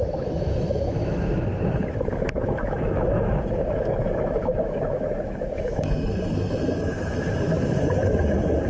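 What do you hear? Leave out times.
Muffled underwater noise picked up by a camera submerged with SNUBA divers.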